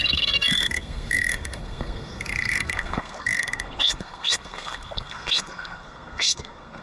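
Frogs croaking from weedy lake water: a few softer calls, then four loud, short croaks in the second half.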